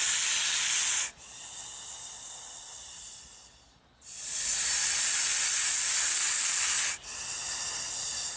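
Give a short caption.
Loud hissing in long pulses.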